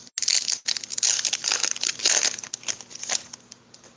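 Foil wrapper of a Pokémon Lost Thunder booster pack crinkling and tearing as it is ripped open, a quick run of sharp crinkles lasting about three seconds.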